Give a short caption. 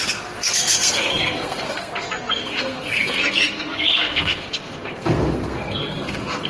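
Several budgerigars chattering with short chirps and squawks throughout.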